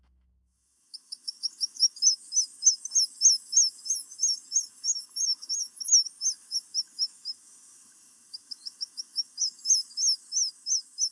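A bird calling: a fast series of short, high chirps, about five a second, starting a little over half a second in, with a pause of about a second two-thirds of the way through before the chirping resumes.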